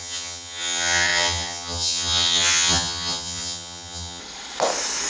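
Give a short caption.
A few breathy, sniff-like puffs close to the microphone.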